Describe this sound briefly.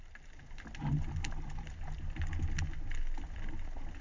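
Underwater sound just after a rubber-band speargun shot.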